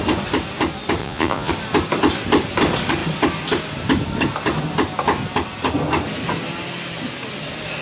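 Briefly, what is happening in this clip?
Hammering.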